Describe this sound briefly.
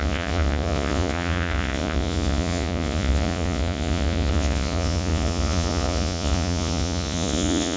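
Freight train of autorack cars rolling past: a steady, loud, low rumble with scattered clacks of the wheels over the rails.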